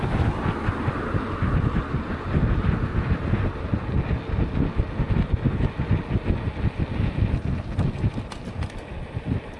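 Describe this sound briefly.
Wind buffeting the microphone of a moving e-bike, mixed with car traffic going by close alongside.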